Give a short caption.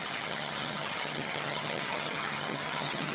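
Crawler-mounted rock drill rig hammering a pile hole into rocky ground, a fast, loud percussive clatter.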